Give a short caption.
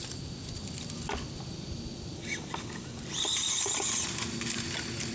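Axial SCX24 micro RC crawler clambering over broken concrete, faint.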